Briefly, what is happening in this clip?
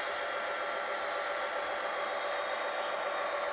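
Model train running on the layout track: a steady whir of wheels and motors with a thin high whine.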